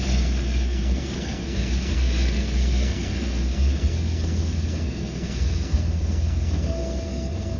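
Isuzu Mu 4x4 driving over a beach of gravel and sand, heard from inside the cab: steady engine and tyre noise over a heavy, uneven low rumble.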